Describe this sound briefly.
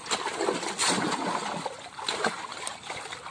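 Irregular splashing and sloshing of shallow pond water as fish flap in a hauled-in net and are grabbed by hand.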